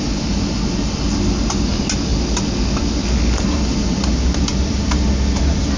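Low, steady cabin rumble of a Boeing 757-28A taxiing, with a scattered run of sharp clicks and ticks from about one and a half seconds in.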